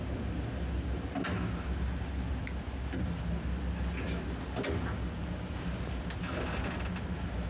Sound effects > Other mechanisms, engines, machines
Soviet elevator moving and stopping. Recorded with my phone.